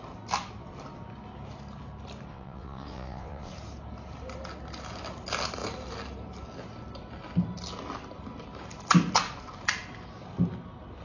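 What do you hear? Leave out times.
Crisp, hollow panipuri (golgappa) shells cracking as fingers break them open and crunching as they are bitten and chewed. A few sharp cracks come singly.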